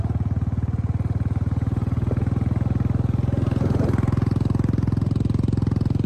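Vehicle engine running steadily while under way, a fast even throb that grows slightly louder about three and a half seconds in.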